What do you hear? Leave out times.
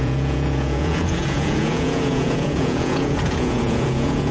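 A pickup's engine at full throttle through the gears, heard inside the cab. Its pitch climbs and drops back at about three gear changes, holds steady at speed.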